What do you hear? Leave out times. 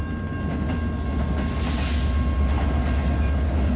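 Railroad crossing bell ringing steadily while a diesel freight train approaches.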